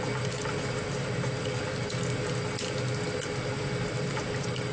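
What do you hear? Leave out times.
Chopsticks stirring thick curry in a stainless steel saucepan to dissolve the roux, with faint scattered clicks of the sticks against the pot over a steady low hum.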